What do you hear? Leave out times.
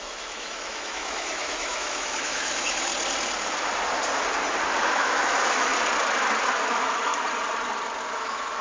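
A road vehicle passing on the street.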